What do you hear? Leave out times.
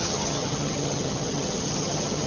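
Sea surf.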